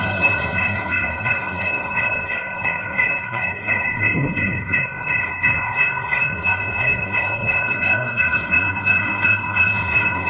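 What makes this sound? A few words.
crossing bell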